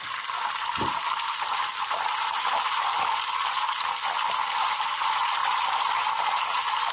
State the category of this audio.
Sound effects > Natural elements and explosions